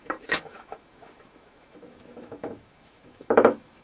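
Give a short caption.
Wooden shims being slid and wedged under the bottom of a door.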